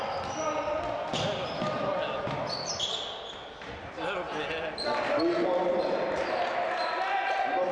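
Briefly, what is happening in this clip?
Live basketball game sound in a reverberant gym.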